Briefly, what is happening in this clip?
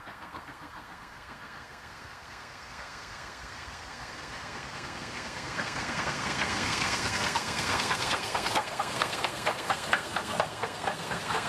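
Steam-hauled train of coaches clattering over the rail joints, fading as it runs away.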